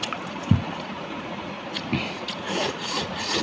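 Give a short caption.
A man eating rice with his hands: chewing and smacking his lips, with his fingers scooping and scraping through the rice, heard as many short clicks and smacks over a low steady hiss.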